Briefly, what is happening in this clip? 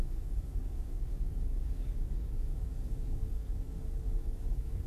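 Steady low rumble of a car's engine and tyres on the road, heard from inside the cabin at moderate speed.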